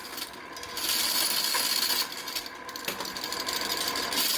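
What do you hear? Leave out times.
Nut-threading assembly machine running: steel nuts clatter and clink down its track and are spun onto threaded rods.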